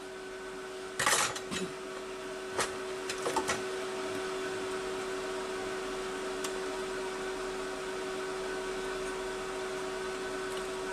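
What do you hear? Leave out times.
Metal tapping and light hammer blows on a perforated steel exhaust-baffle tube as its snipped tabs are bent over.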